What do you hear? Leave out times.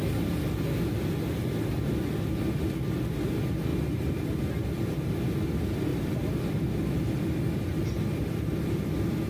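Steady cabin noise inside an Embraer 175 twin-jet airliner in descent: a constant low rumble of airflow and its two turbofan engines, with a faint high hum over it.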